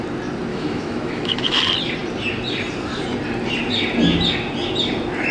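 Birds chirping: a quick run of short, high chirps that starts about one and a half seconds in and goes on to the end, over a faint steady background hum.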